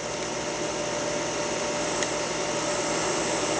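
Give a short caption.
Kodak Ektagraphic III E Plus slide projector running, its cooling fan giving a steady whir, while the slide-change mechanism clicks each time the remote is pressed.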